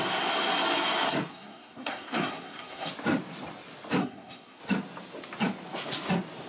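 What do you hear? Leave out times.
GWR 4200-class 2-8-0 tank engine No. 4277 'Hercules' letting off a steady hiss of steam.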